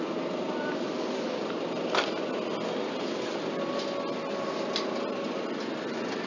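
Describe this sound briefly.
Steady mechanical background hum with a wire shopping cart rattling.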